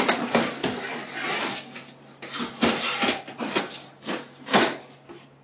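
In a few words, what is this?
baking tray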